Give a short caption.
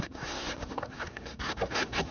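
Cardboard packaging being opened and handled: the lid of a cardboard shipping box lifted off and the boxes inside slid out, with a string of scrapes, rustles and light knocks.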